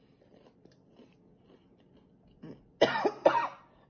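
A woman coughing hard several times in quick succession, starting about three seconds in, after a quiet stretch of faint chewing. The fit follows a bite of hot jalapeño, the spice catching in her throat.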